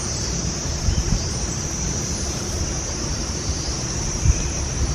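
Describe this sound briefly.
Steady high-pitched drone of crickets.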